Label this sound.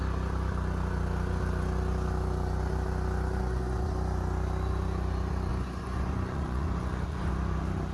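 lawn tractor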